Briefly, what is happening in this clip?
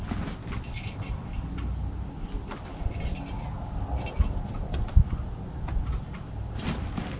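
Small birds feeding on a wooden deck: light, irregular taps and thumps of pecking at seed and hopping on the boards.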